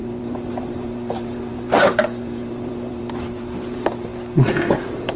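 Valve cover being lifted off a VW 2.0L engine's cylinder head: a sharp knock about two seconds in and a short clatter of knocks near the end, over a steady low hum.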